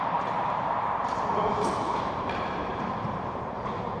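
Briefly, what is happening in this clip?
Racquetball rally: irregular sharp smacks of the hollow rubber ball off racquets, walls and floor, a dozen or so, each ringing out in the echoing enclosed court.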